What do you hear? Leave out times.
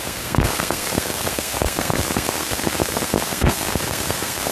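Surface noise of an old optical film soundtrack with nothing recorded on it: a steady hiss with irregular sharp pops and clicks, a few of them louder than the rest, from dust and scratches on the film.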